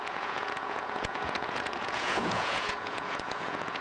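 Steady underwater rushing noise scattered with many sharp crackling clicks, with one stronger knock about a second in. It is heard through a diver communication link at a wreck excavation.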